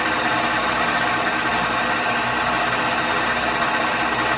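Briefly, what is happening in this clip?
Keystone K-502 8mm movie projector running steadily: motor hum and the clatter of the film being advanced through the gate.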